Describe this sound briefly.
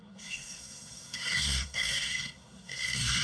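Foredom flex-shaft rotary tool with a small burr grinding into the soft crankcase of a Homelite XL922 chainsaw, trenching the transfer passages. The cutting comes in passes with short stops, a steady high whine and the motor's hum running through it.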